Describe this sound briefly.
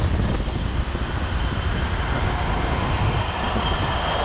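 Cabover Peterbilt 362 semi's diesel engine running with road noise as the rig slows and comes to a stop.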